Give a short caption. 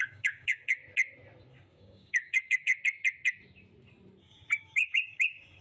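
Yellow-vented bulbul (trucuk) calling.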